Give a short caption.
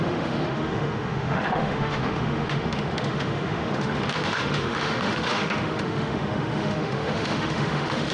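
Caterpillar backhoe loader's diesel engine running steadily while its bucket works through ice-coated fallen tree limbs, which snap and crack repeatedly in scattered bursts.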